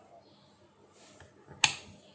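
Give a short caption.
A few sharp plastic clicks from an LCR meter's rotary range dial being turned.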